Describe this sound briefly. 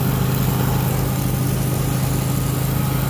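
John Deere X310 garden tractor's engine running steadily under load with its 44-inch snowthrower engaged, the impeller throwing powdery snow out the chute. A steady engine drone sits under an even hiss.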